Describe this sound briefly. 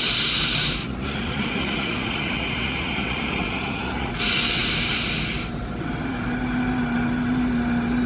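A woman breathing deeply in and out several times through her mouth and nose, calming herself against the burn of very spicy food.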